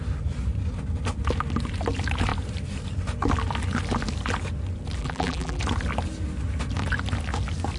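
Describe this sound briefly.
Wet sand-cement ('sanment') blocks crushed and crumbled by hand into a tub of water: irregular crunches and crackles, with wet grit pouring and splashing back into the water.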